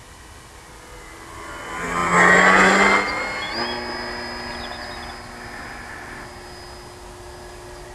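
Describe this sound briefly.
Radio-controlled model plane flying overhead, its motor and propeller droning.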